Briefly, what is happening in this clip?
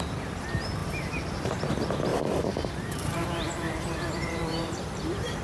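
Common carder bumblebee buzzing.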